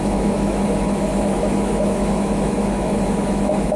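Steady low electrical hum with room hiss. Near the end come a few short squeaks of a marker writing on a whiteboard.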